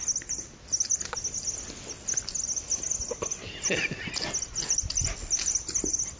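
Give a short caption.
Squeaky toy mouse (a cat toy) squeaking almost nonstop in high-pitched chirps as a dog plays with it, with scattered knocks and scrabbling on a rug.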